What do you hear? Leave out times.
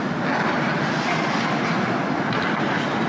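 Ice hockey skates scraping and hissing on rink ice, swelling now and then as skaters push off and turn, with a few faint clicks.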